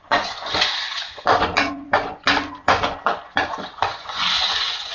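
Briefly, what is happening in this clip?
Steel ladle scraping and clinking against a stainless steel kadai as a thick onion-tomato masala paste is stirred and sautéed, some strokes leaving a short metallic ring.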